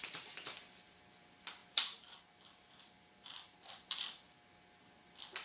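Short hisses of air let out of a basketball through an inflation needle and pressure gauge, in about ten brief spurts, with a sharp click about a third of the way in. The ball is being let down to 1 PSI.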